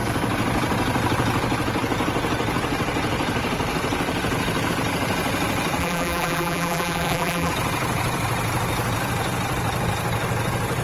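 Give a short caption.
Scania R450 Streamline tractor unit's 13-litre straight-six diesel idling steadily.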